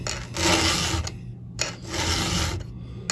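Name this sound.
chainsaw file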